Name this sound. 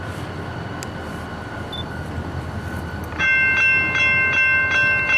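crossing bell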